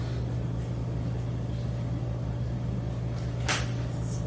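Steady low hum, with faint strokes of a marker writing on paper and one short, sharp scratch of the marker about three and a half seconds in.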